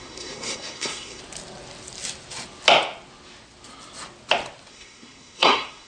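A knife cutting a thick fat vein off a raw beef brisket on a plastic cutting board: faint slicing and rustling, then three sharp knocks of the knife against the board, a little under 3 seconds in, at about 4.5 seconds and near the end, the first and last the loudest.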